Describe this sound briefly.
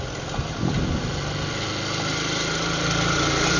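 A motorcycle engine passing close on the road, getting louder.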